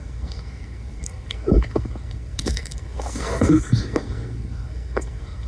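A person chewing food close to the microphone, with wet mouth clicks and smacks, busiest around the middle; a single sharp knock about one and a half seconds in is the loudest sound.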